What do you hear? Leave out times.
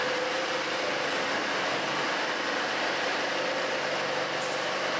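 Large diesel generator set running steadily at constant speed, a dense engine drone with several steady tones.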